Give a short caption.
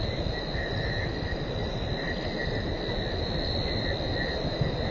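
Night insects, crickets among them, trilling steadily at a high pitch.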